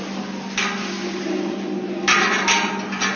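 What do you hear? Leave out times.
Irregular metallic clattering and scraping on the steel pot and frame of a homemade porridge mixer, over a steady low hum.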